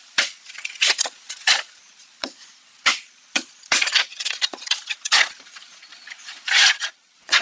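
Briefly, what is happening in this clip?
Green bamboo being worked by hand: sharp hollow knocks and cracks as a machete splits a bamboo section and bamboo poles clack together while being laid and tapped into a floor, many strikes in quick, uneven succession.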